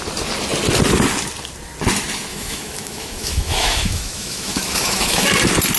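Mountain bikes riding a dirt track over a jump: tyre noise on dirt that swells as a bike nears, with a few dull thumps.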